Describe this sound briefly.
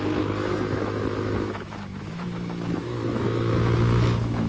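Motorcycle engine running while riding, heard from on board the bike.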